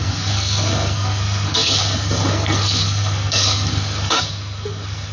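A spatula scraping and stirring vegetables and grated coconut around a dry metal wok, with several sharper scrapes against the pan. A steady low hum runs underneath.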